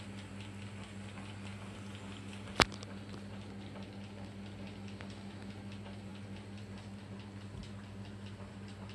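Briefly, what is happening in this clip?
Young kittens tussling on bedding.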